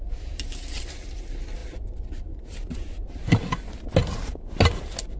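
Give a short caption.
Soil and stones being scraped and dug by hand.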